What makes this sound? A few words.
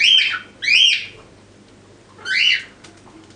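parrot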